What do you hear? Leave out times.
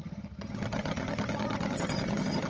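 1993 Mercury Tracer's four-cylinder engine revving hard as its front wheel spins in wet grass.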